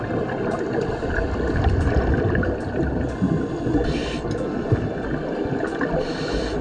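Underwater sound in a pool: a steady low muffled rumble with scattered sharp clicks. Two short hissing bursts of scuba divers' exhaled regulator bubbles come through past the middle and near the end.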